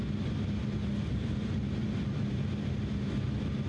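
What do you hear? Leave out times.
Cabin noise inside an Embraer E170 jet airliner on final approach: its two GE CF34-8E turbofan engines running with the rush of airflow, a steady low drone that does not change.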